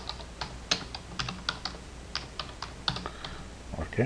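Typing on a computer keyboard: a run of irregular key clicks, several a second.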